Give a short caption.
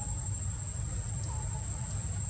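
Insects droning steadily at a high pitch over a low outdoor rumble, with faint short chirps now and then.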